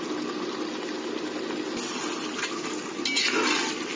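Oily biryani masala bubbling and sizzling in a metal pot. About two seconds in, a metal ladle starts stirring the masala and scraping the pot, getting louder toward the end.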